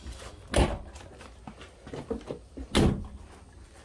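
Barn-find Jaguar XJ6 Series 1's car door being shut: two heavy thuds, about a second in and again about three seconds in.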